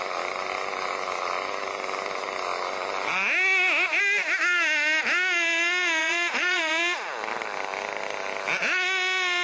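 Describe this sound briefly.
Large long-bar chainsaw running at high revs as it cuts through a giant tree trunk, its engine pitch wavering up and down under load, with short breaks.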